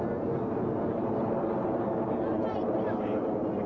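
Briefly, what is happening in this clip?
Jet noise from a flyover of Lockheed F-117 Nighthawks, their General Electric F404 turbofan engines.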